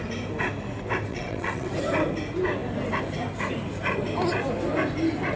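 Sound module of an O gauge model Great Western pannier tank locomotive chuffing slowly, about two beats a second, with exhibition-hall chatter behind.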